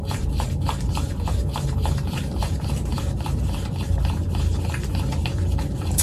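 A spatula stirring a wet, honey-thick jelly mask mix in a mixing bowl: quick, irregular squishing and scraping clicks, several a second.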